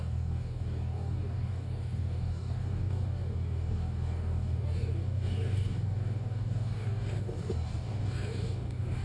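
A steady, low engine drone of running machinery, unchanging in pitch and level, with a few faint short sounds above it.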